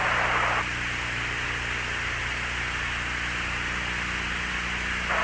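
Static hiss of an open mission radio loop with a steady low hum and no voice. The hiss drops in level about half a second in and comes back up near the end.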